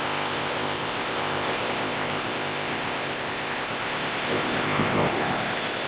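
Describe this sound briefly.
Waves breaking on a sand beach.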